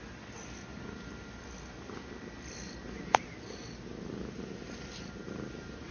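Black cat purring steadily, close up, as it is stroked. A single sharp click about three seconds in.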